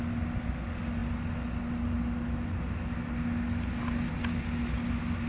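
Engines of a Pik Rite 290 tomato harvester and its accompanying tractors running steadily under harvest load: a constant drone with an even hum. A few faint clicks come about three and a half seconds in.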